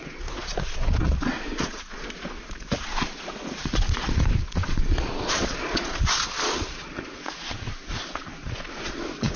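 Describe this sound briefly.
Footsteps crunching through thick dry fallen leaves on a forest trail, a steady run of crackling steps.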